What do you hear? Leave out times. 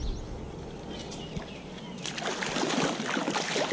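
Stream water splashing and sloshing as a hooked brown trout is landed.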